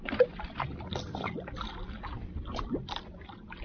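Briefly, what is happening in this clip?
Wet squid handline being hauled in hand over hand over the side of a small boat, with water splashing and dripping and scattered small clicks and knocks.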